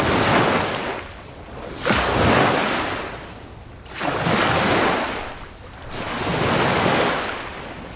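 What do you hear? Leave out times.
Sea surf washing in.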